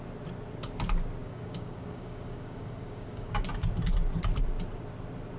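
Clicks and taps of a computer keyboard and mouse: a few single clicks about a second in, then a quick cluster of taps around four to five seconds in.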